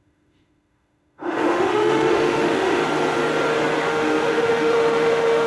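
Multilaser HO041 robot vacuum switching on about a second in, after near silence. Its suction motor then runs steadily with a constant hum.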